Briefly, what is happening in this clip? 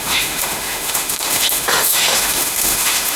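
Caged finches (hooded siskins and red factor canaries) giving short scattered chirps, with wing flutters and sharp clicks and rustles as they hop and land in the wire cages.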